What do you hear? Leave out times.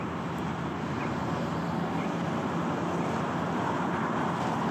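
Steady engine drone over open water from the low-flying ground-effect flying boat and the motor cruisers around it, mixed with wind and water noise.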